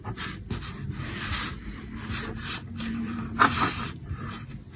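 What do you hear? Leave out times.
Fine-tip ink pen scratching across a paper tile in a run of short strokes, faint.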